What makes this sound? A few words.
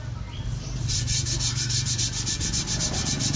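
sanding noise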